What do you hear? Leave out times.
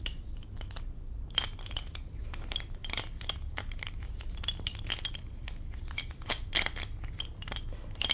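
Sticks of blackboard chalk clinking against one another as they are dropped and stacked, each landing as a sharp, high, ringing clink.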